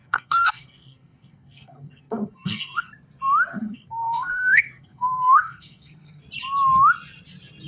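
A person whistling a short note that holds and then slides upward, repeated about seven times from about three seconds in, each lasting about half a second, to a pet Indian ringneck parakeet. A few faint chirps and clicks come before the whistles.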